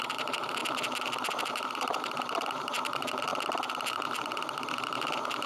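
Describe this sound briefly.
Steady running noise of a motor vehicle, a continuous engine drone with road or wind noise that barely changes.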